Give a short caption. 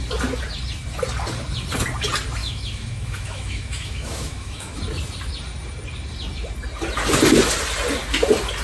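Pigs moving about a wet pen, with splashing and scattered short animal noises.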